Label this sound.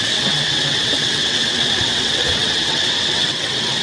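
insects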